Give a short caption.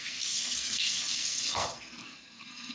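Bathroom sink tap running in a steady stream while hands splash water up onto a face, with irregular splashes throughout.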